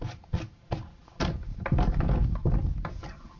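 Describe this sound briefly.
Handling noise: irregular rubbing and scraping right against the recording device's microphone.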